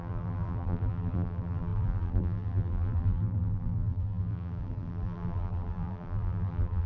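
Wind rumbling on a handlebar-mounted camera's microphone while cycling, over the steady noise of passing car traffic.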